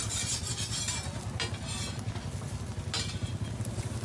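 Food sizzling in a hot pan at a hawker stall, with a few sharp metal knocks of a utensil against the pan.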